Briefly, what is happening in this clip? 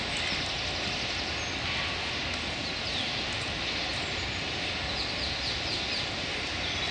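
Steady outdoor park ambience: a continuous low hum of distant traffic.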